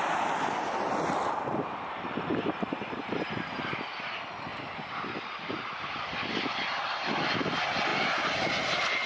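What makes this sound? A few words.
jet airliner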